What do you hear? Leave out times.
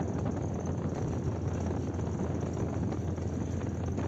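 Diesel locomotive running light engine along the track: a steady low engine drone mixed with the clatter of its wheels on the rails, with a few faint knocks.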